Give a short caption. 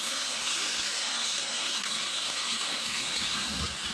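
Chicken frying and sizzling in a pan, a steady hiss.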